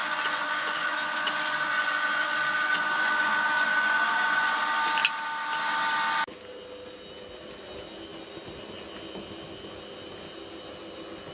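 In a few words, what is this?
machine hum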